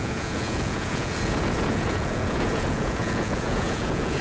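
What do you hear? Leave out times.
Loud wind rushing over the microphone of a moving moped, with the scooter's engine running underneath.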